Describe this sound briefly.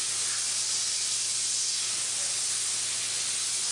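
CNC plasma torch cutting steel plate: a loud, steady hiss from the plasma arc and its gas jet, with a faint low hum underneath.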